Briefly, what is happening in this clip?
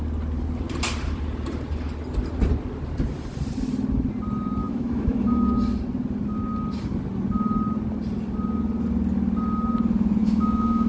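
A fire engine backing up.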